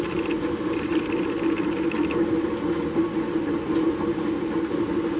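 Front wheel of a 2010 Harley-Davidson Road King spinning freely with the brake calipers off, giving a steady whirring hum with a faint repeating swish in the first half. The owner suspects the wheel bearings are going out.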